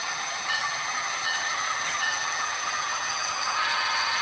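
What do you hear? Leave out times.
Sound decoder of a model diesel locomotive, heard through its small speaker.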